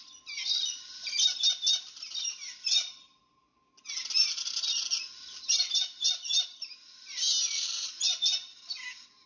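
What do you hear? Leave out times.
Galahs (rose-breasted cockatoos) calling.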